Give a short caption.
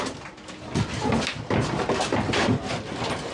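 Demolition work inside a camper: repeated knocks, scrapes and clatter of panels and debris being pulled and shifted, with indistinct voices underneath.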